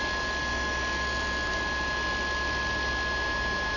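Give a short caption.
DJI Phantom 4 Pro's brushless motors spinning without propellers.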